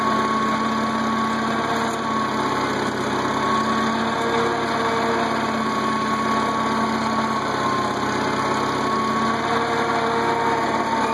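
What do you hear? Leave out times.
International Cub tractor's four-cylinder engine running steadily at low speed while the tractor pulls its cultivator shanks through a potato row.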